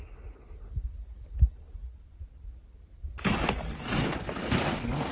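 Low wind rumble on the microphone with a few soft thumps, then, from about three seconds in, a louder steady rustling hiss of footsteps swishing through dry grass and snow.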